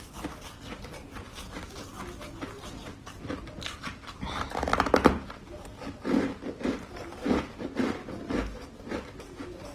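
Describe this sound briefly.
Close-miked chewing and mouth smacks of someone eating a soft white Chinese sweet bun, many small wet clicks.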